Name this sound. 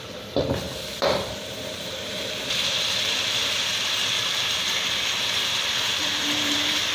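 stir-frying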